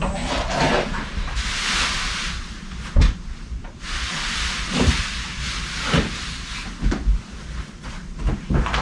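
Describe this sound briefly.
Bedding rustling as blankets and pillows are pulled out of a crib and dropped onto a bed, with a few thumps.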